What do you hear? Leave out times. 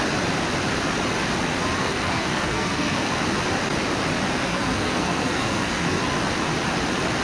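Steady rush of water from Brooks Falls and the Brooks River, an even noise that does not change.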